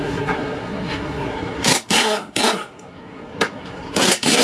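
An impact wrench on the tractor's rear wheel hub firing in short bursts, undoing the wheel nuts to pull the wheel: about three quick bursts about two seconds in, then three more near the end, each winding down with a falling whine.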